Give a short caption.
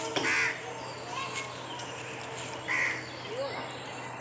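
Dog gnawing a bone, the teeth on bone giving sharp clicks and crunches, while crows caw a few times in the background.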